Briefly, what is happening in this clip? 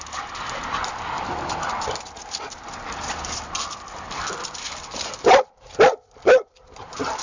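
Dogs at play barking.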